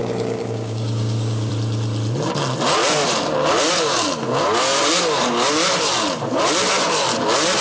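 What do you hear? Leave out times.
Ferrari Enzo's V12 engine idling steadily.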